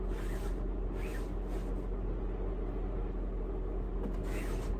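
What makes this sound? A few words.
cloth wiping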